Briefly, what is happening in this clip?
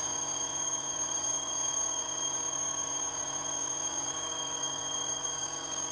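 Helical side-milling cutter with indexable inserts cutting tool steel dry: a steady, loud machining whine made of several held ringing tones.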